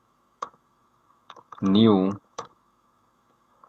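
A few sharp, isolated clicks of computer keys being pressed, about a second apart, as code is entered with autocomplete.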